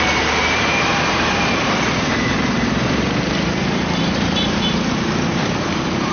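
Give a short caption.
A DAF CF tractor unit's diesel engine and tyres as the loaded truck drives past close by and pulls away, a steady heavy running with a faint high whine over it.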